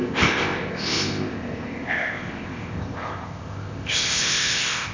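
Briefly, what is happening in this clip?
Heavy breathing of a lifter holding a loaded barbell on his back between squat reps: a few short breaths.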